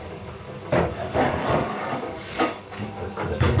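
Pots and kitchenware being moved about in a low kitchen cupboard: scattered knocks and scraping, with a cluster of sharper knocks near the end as a pot is pulled out.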